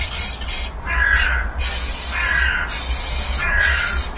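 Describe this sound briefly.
Aerosol spray paint can hissing in bursts.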